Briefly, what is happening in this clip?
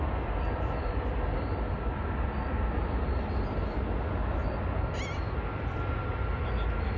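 Rolls-Royce Trent 800 engines of a Boeing 777-200ER at takeoff power as the jet starts its takeoff roll.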